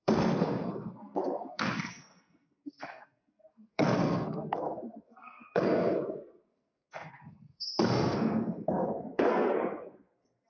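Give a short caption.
Jai alai balls cracking hard against the court walls and floor as players rally with cestas. About seven loud, sharp impacts, each ringing on in a long echo around the hard-walled court.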